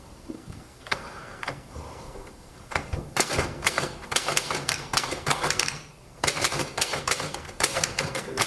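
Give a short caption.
Typing on a 1938 Royal DeLuxe manual portable typewriter with its touch control set light: a few scattered keystrokes.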